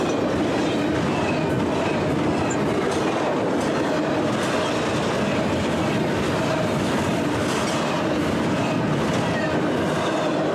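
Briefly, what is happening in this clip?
Freight diesel locomotive's air horn sounding a chord.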